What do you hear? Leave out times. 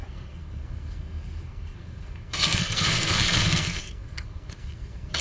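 Sewing machine stitching a collar band onto a kameez along its edge, running in three spurts.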